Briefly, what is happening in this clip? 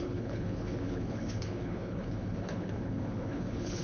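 Stickers being ripped off a laptop's case by hand.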